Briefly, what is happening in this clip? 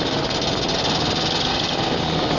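Wind rushing over a small propeller airplane's wing, fading as the plane slows on the runway, leaving the engine and propeller running steadily at low power while taxiing.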